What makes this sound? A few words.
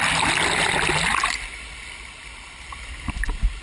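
stream water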